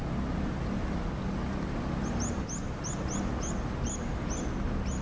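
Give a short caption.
A steady low drone.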